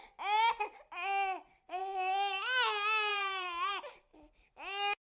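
High-pitched crying voice: a string of short cries that rise and fall, then one long wavering wail about one and a half seconds in. It cuts off suddenly near the end.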